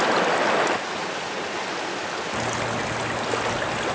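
Stream water rushing steadily; its level drops abruptly about half a second in and comes back up near the end.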